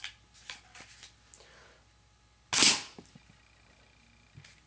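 Homemade bolt-action paper dart rifle: a few light clicks as it is handled and loaded, then one sharp crack about two and a half seconds in as it fires a dart into a paper target.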